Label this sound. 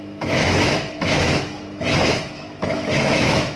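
sewing machine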